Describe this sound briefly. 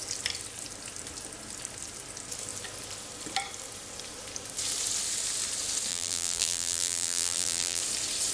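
Guanciale sizzling as it renders its fat in a stainless steel frying pan, with a few sharp clicks along the way.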